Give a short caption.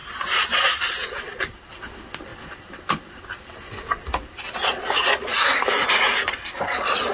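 Paper pages of a thin instruction booklet rustling as they are turned and handled, with a few sharp page flicks.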